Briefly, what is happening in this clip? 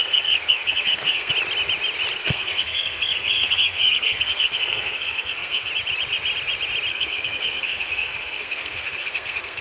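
A large number of birds calling together, a dense chatter of rapid high chirps that swells and fades.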